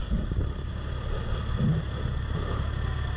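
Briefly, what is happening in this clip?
Heavy engine of construction machinery running steadily.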